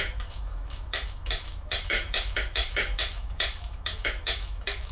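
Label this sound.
ratchet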